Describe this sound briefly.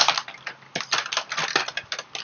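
Makeup items clicking and clattering against each other as they are rummaged through to find a lip liner, in quick clusters with short pauses.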